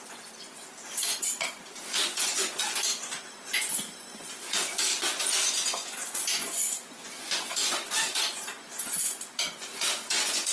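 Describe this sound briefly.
Wooden hand loom clacking as it is woven.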